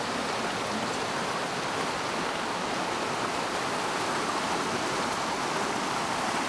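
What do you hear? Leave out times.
Mountain stream rushing over boulders.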